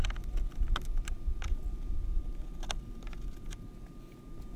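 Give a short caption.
Irregular clicks and knocks of gloved hands working on a BMW F30's plastic windshield cowl and its quarter-turn fasteners, over a low rumble.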